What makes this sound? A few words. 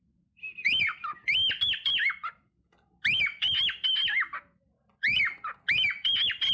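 cockatiel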